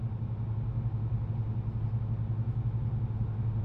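A steady low hum with a faint even hiss over it, unchanging throughout.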